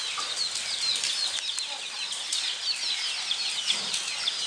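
A group of guinea pigs squeaking together: a dense, continuous chatter of short, high squeaks that slide downward in pitch, many overlapping at once.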